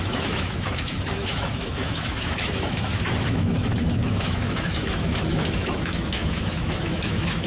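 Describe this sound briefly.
Hailstones falling and pelting the ground, a dense steady clatter of small impacts.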